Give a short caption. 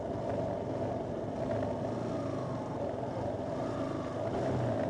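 Motorcycle engine and road noise while riding in city traffic: a loud, steady drone.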